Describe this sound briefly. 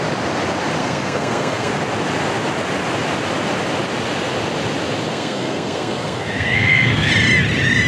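Ocean surf washing steadily on a beach.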